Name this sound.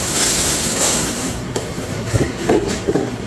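plastic wrap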